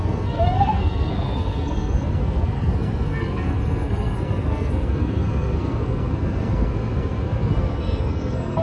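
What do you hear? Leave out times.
Steady traffic noise from a jammed road, with a siren giving rising whoops.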